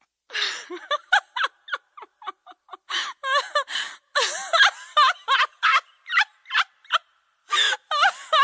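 High-pitched laughter in a long run of quick, cackling bursts, with a short pause about three-quarters of the way through.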